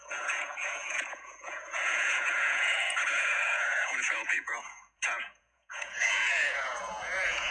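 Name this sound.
crowd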